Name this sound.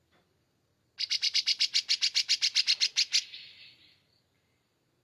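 bulbul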